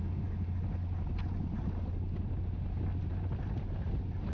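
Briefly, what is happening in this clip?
Arctic Cat Alterra 450 ATV's single-cylinder engine running as it rides along a dirt trail, mixed with the rush of wind and trail noise.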